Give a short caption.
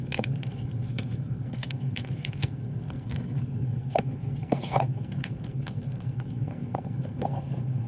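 Hands handling CD albums and their packaging: plastic CD cases clicking and tapping as they are lifted, opened and set down, with short crinkling and rustling of packaging between. A low steady hum runs underneath.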